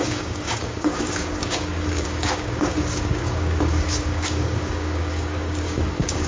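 Slotted spatula stirring a thick ground onion-tomato masala paste in a non-stick pan, with soft squelching and a few light taps against the pan, over a steady low hum.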